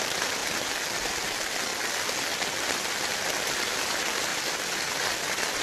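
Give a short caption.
Steady rain falling on the fabric of a dome tent, heard from inside the tent.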